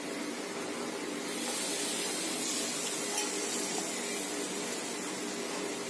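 Onion and tomato masala sizzling as it fries in a kadai, a steady hiss that gets a little louder about a second in as ground masala goes into the pan and is stirred, with a few faint clicks of the spoon.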